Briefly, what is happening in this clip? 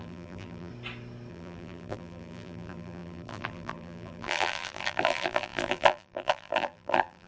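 Stew cooking in a pot on a gas stove: a steady low hum under scattered light clinks and taps from a spoon and the pot.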